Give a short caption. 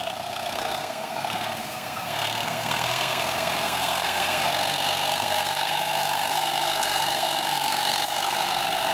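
Kubota M9540 tractor's four-cylinder diesel engine running steadily as the front blade pushes dirt, its note dipping briefly a few times as the load and throttle change.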